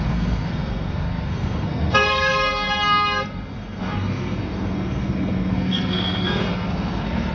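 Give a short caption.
Road traffic running steadily.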